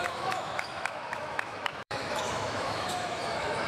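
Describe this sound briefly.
Live game sound in a large gym: a basketball bouncing on the hardwood court amid players and spectators talking.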